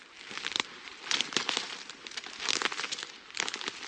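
Dry reeds and grass rustling and crackling in three bursts, about a second apart.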